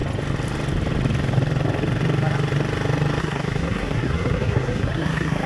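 Motorcycle engine running steadily while the bike cruises along a road, heard from the rider's position.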